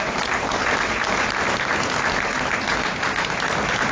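Audience applauding, with many hands clapping steadily.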